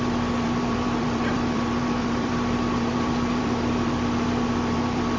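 A steady mechanical hum with a constant low tone and a fainter higher tone above it, unchanging throughout.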